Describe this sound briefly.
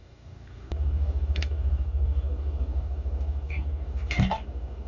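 Car tyre rolling over full aluminium Pepsi cans, the cans cracking and bursting in several clusters of sharp crunches with spraying soda, over the low rumble of the slowly moving car.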